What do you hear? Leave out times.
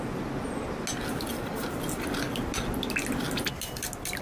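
A metal spoon stirring a thick sauce in a ceramic bowl, with rapid clinks and scrapes against the bowl, over a steady low background rumble.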